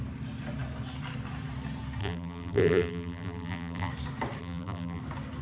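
Kitchen handling sounds: scattered light clicks and one sharp knock with a short ring about two and a half seconds in, over a steady low hum.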